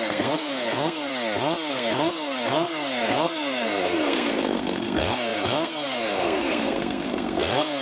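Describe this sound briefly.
Farmertec Holzfforma G660 two-stroke chainsaw running in 6°F cold on factory carburettor settings.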